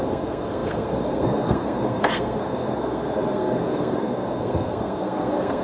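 Steady road and tyre noise of a car driving along a highway, with a few small knocks and one sharper knock about two seconds in.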